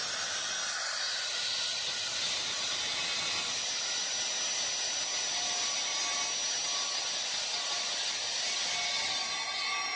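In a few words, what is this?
power tool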